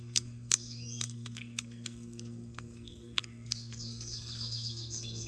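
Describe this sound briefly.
Several wild songbirds chirping and trilling.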